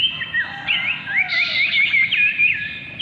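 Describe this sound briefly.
Common iora (Aegithina tiphia) calling.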